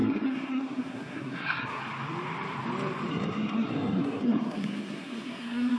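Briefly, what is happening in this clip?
BMW rally car's engine revving up and dropping back again and again as it is driven hard through the course's turns.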